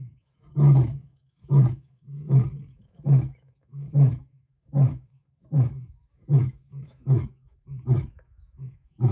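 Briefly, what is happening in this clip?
Male lion roaring to call a companion lion. There are four long roars.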